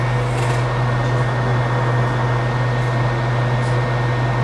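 Steady low electrical hum with an even fan-like hiss: workbench room tone, unchanging throughout.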